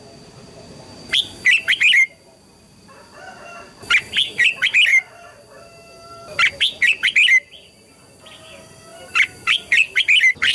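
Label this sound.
bulbul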